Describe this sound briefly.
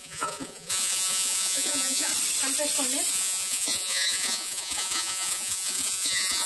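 Noodles stir-frying in a kadai: a steady sizzle, with a metal spatula scraping, clicking and knocking against the pan as it tosses them.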